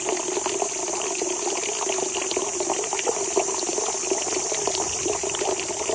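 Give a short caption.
Spring water gushing steadily out of the ground, a constant rushing babble, with a steady high-pitched insect drone over it. A few faint chirps come in late on.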